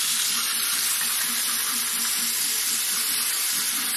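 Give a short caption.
Sink tap running in a steady stream.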